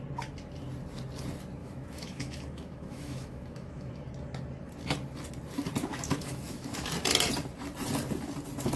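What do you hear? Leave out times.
Packing tape on a cardboard box being slit and scraped with a small cutter.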